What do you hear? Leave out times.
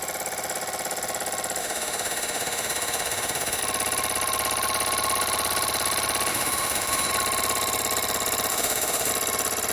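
Jensen 25GR live-steam model engine running steadily on its first steaming, a fast, even mechanical beat over a steady whirr, its belt driving a small generator.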